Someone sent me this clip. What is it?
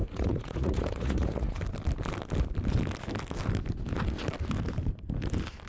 Sound effects > Objects / House appliances
Plastic scratch with my hands
Scratching some plastic with my hands Recorded with Tascam Portacapture X6
scratching, plastic, scratch